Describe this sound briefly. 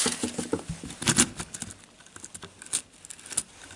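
Close handling noises of a cordless drill being taken apart by hand: a screwdriver scraping and clicking on the drill's metal gearbox housing, with gloved hands rustling and irregular small clicks and knocks.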